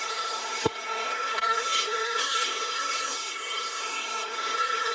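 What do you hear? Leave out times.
An angle grinder with a sanding disc sands a wooden board, its motor pitch wavering with the pressure.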